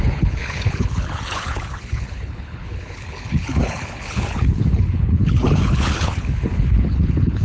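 Wind buffeting the microphone in uneven gusts, a low rumble, with a few brief surges of higher hiss.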